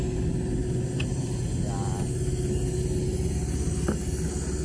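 Engine running steadily with a constant hum: the lowbed trailer's onboard engine that powers its hydraulic jacks. A couple of light metallic clicks come about one and four seconds in.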